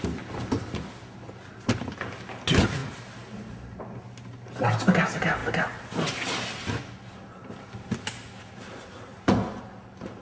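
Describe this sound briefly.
Jostling and scuffling around a pantry door, with several sharp knocks and bangs.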